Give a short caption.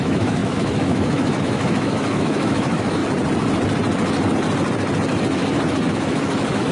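Helicopter engine and rotor noise heard from on board, a loud steady drone with a constant low hum.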